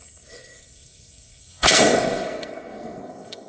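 A single shot from a Canik TP9 Elite Combat 9mm pistol, about one and a half seconds in, sharp and loud, its echo dying away over about a second and a half.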